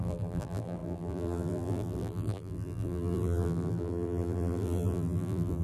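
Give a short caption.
Pit bike engine running and revving as the bike pulls away and rides, its pitch rising and falling with the throttle.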